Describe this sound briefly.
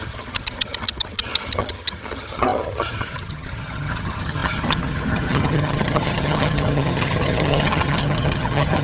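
Mountain bike on a dirt trail.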